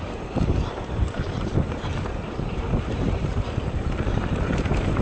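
Wind buffeting the microphone while a mountain bike descends a rough trail, with a low rumble and frequent knocks from the bike over bumps; it grows louder near the end.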